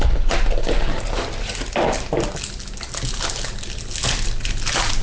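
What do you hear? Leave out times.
Trading-card pack wrapper being torn open and crinkled by hand: a run of short rustling tears and crinkles.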